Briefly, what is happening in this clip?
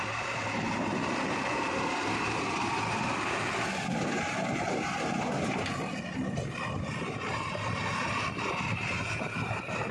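JCB 3DX backhoe loader's diesel engine running as the machine drives along the road with a loaded front bucket.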